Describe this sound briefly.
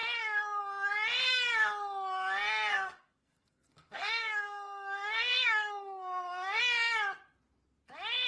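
Domestic cat meowing over and over in long drawn-out bouts, five in all, each made of a few rising-and-falling meows.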